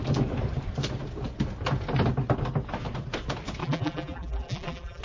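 Many irregular clicks and knocks from gear and handling on a fishing boat's deck, over a low steady hum.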